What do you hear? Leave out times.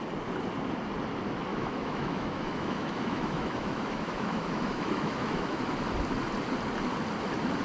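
Steady rush of a shallow, fast river running over rocks, with wind buffeting the microphone.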